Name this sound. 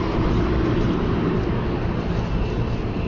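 vehicle engine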